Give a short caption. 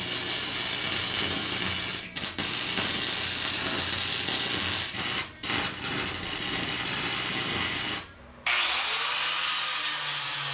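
Welder crackling and sizzling as it lays beads on the steel tube, in three runs with short breaks between.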